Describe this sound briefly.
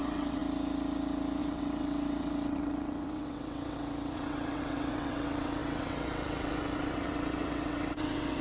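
Compressed air hissing steadily out of a small homemade rocket-engine nozzle.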